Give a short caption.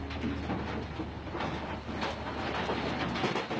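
Cat 988K wheel loader dumping rock into a steel dump-truck bed.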